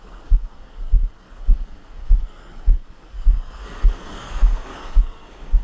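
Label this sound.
footsteps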